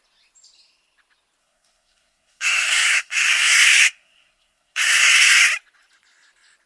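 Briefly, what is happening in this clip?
Clark's nutcracker giving harsh, drawn-out calls, about fifteen of them at irregular intervals, some coming two or three in quick succession.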